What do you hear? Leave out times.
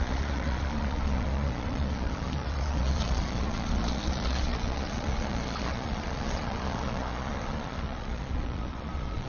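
Tesla Model Y electric car rolling slowly past at low speed: steady tyre noise over a low rumble, with no engine sound and a few faint clicks.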